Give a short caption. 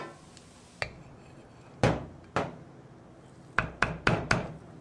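Wooden spoon scraping and tapping against a wok and an oval metal mold as fried rice is scooped and packed, over a faint sizzle from the pan.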